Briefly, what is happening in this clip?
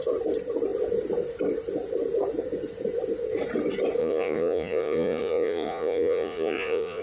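Chicken and shrimp simmering in a little water in a stainless steel pot, with a steady fine bubbling over a low hum.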